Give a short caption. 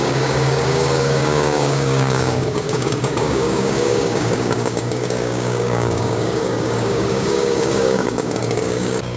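Motorcycle engines running hard as riders circle the wooden wall of a well-of-death pit, the engine note wavering up and down as they go round. Loud and steady throughout.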